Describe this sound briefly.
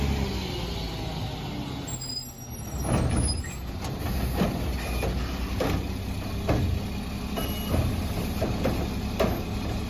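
Mack LE garbage truck with a McNeilus Atlantic front-load body and Curotto Can working at the curb.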